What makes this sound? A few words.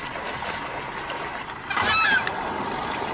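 bird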